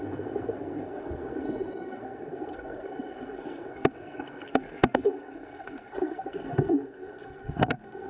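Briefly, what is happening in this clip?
Muffled underwater water noise.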